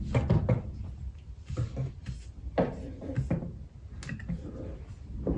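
Scattered light clicks and knocks of handling as a USB-C hub and its cables are moved about on a wooden desk, with a soft rustle near the end.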